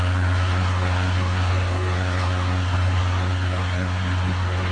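Steady low hum with an even fan-like rush from the standing passenger coaches' onboard equipment, running without change.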